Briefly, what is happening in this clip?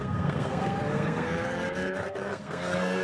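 Drag-racing motorcycle engines revving hard, the pitch climbing in long sweeps and falling back several times.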